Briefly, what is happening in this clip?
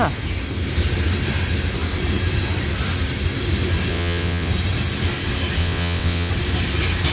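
Loaded coal hopper cars of a freight train rolling past at close range: a steady low rumble of steel wheels on rail.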